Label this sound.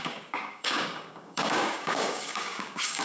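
hockey shots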